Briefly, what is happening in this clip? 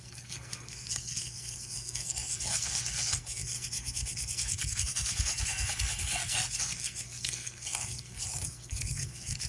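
Small brush scrubbing blue mica powder into the bubble-textured surface of a cured resin coaster, with quick rubbing strokes in spells broken by two short pauses.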